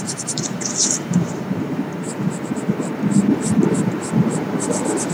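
Graphite pencil scratching on paper in quick back-and-forth shading strokes, about nine a second, faint. The strokes break off about half a second in, come sparser in the middle, and turn rapid again near the end.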